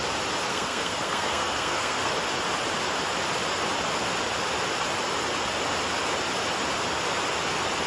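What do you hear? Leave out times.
Waterfall pouring.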